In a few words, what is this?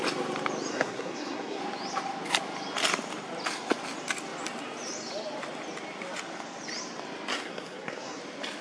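ambience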